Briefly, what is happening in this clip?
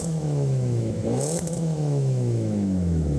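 Suzuki Ertiga's exhaust through a newly fitted bolt-on HKS-style racing muffler, the engine revved in about seven quick throttle blips.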